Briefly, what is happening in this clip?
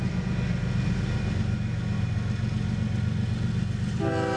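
Locomotive air horn of Union Pacific 5474, a GE AC45CCTE (ES44AC), sounding the grade-crossing signal: two long blasts, a short one and a final long blast, over a steady low rumble of the approaching train.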